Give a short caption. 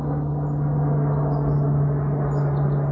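Propeller aircraft flying overhead.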